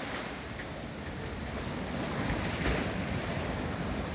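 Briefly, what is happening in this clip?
Ocean surf breaking and foam washing over a flat rocky reef and against a rock cliff.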